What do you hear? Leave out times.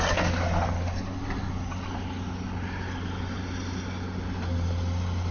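Tracked excavator's diesel engine running steadily as its bucket breaks up a concrete building, with loud crunching and crashing of concrete and debris several times over the engine.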